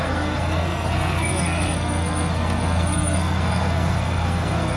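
Diesel switcher's engine running with a steady low drone as it pulls a steam locomotive out of the engine shed.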